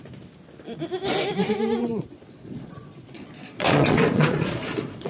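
Goat bleating: the end of one call at the start, then a second wavering call about half a second in. About three and a half seconds in, a sudden loud burst of rustling and knocking takes over.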